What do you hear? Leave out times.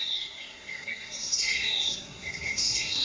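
Many songbirds chirping and trilling at once, a dense overlapping chorus of short high calls, over a low steady outdoor rumble.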